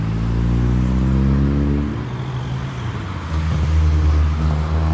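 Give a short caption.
Tuned hatchbacks accelerate hard past one after another, among them a SEAT Leon Cupra with its turbocharged four-cylinder. Their engine notes climb with the revs and drop back at each gear change.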